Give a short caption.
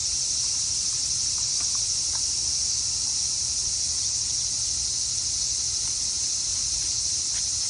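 Japanese cicadas (semi) in a steady, high-pitched chorus that drones on without a break, with a low rumble underneath.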